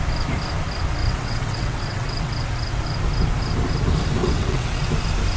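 A cricket chirping steadily, about three short high chirps a second, over a low rumble.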